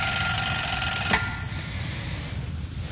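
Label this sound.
alarm clock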